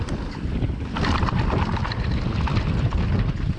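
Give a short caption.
Wind buffeting the microphone of a mountain bike speeding down a dirt downhill track, with the rattle and clatter of the bike and tyres over the rough ground.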